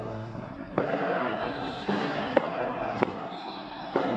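Padel ball being hit back and forth: a few sharp knocks of ball on racket, floor and walls, roughly a second apart, over rough background noise.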